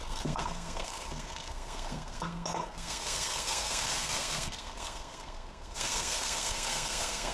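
Green chili peppers rustling and shifting in a plastic mesh bag as it is worked down into a stainless steel bowl of soy-sauce and anchovy-sauce marinade, a wet rustle in two long stretches with a few small clicks.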